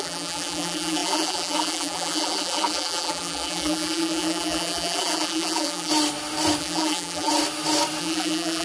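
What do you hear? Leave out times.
A small lathe spins a ring on a mandrel while a handheld rotary tool's sanding drum sands the opal inlay: a steady motor whine with irregular rasping scratches of the drum against the ring.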